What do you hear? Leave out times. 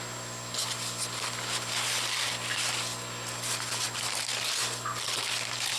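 Crumpled newspaper packing in a cardboard shipping box rustling and crinkling in irregular bursts as it is rummaged through.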